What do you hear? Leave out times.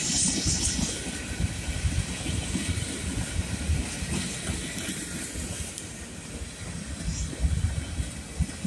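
Freight train's gondola and box cars rolling past close by: a steady rumble of steel wheels on the rails with uneven knocks and thumps as the cars go over the rail joints.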